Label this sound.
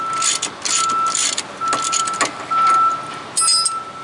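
ratchet wrench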